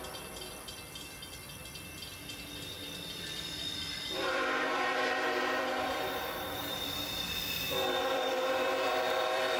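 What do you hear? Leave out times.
Horn of CSX freight train M442's locomotive, sounded in several long blasts as the train approaches, growing louder.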